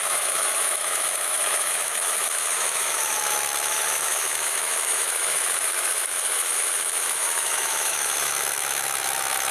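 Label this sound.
tractor engine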